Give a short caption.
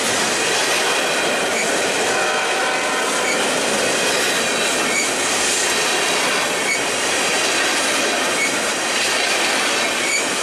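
Railroad cars of a freight train rolling by on the rails: a steady noise of wheels on track, with faint clicks at regular spacing.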